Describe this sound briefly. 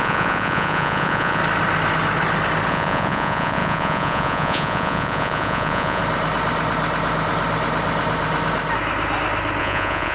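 Komatsu PC200 excavator's diesel engine running steadily at idle, its repaired alternator now charging the battery.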